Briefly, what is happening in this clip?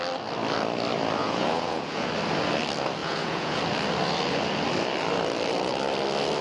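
Several racing ATV engines running hard at once, their pitches rising and falling as the quads accelerate and back off through the turns. The engine noise is continuous and overlapping, with no break.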